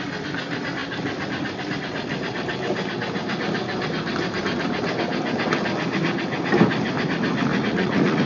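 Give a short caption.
An ESU LokSound DCC decoder in an O gauge model locomotive plays an LBSC Terrier steam-engine sound: a rapid, steady chuffing through the loco's small speaker as the train runs.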